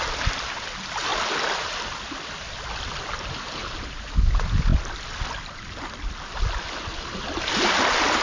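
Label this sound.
sea waves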